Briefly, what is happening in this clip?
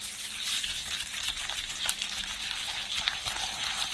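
A silicone-coated balloon whisk beats softened butter with sugar and salt in a glass bowl, creaming it until pale and fluffy.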